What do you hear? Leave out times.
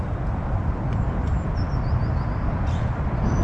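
Low, fluctuating wind rumble on the microphone.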